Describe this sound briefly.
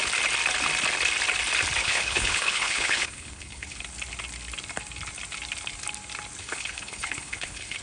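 A whole coiled pike conger deep-frying in hot oil in a steel wok.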